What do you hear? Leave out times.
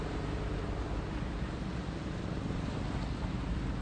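Steady low drone of a tugboat's diesel engine pushing a loaded barge, heard from shore under wind rumbling on the microphone and the wash of water.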